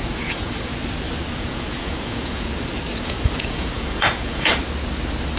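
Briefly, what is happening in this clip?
Small beach trinkets (seashells, stones and glass figurines) being tapped and handled by hand for ASMR: faint light ticks.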